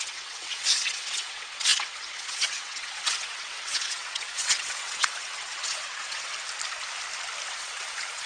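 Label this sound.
stream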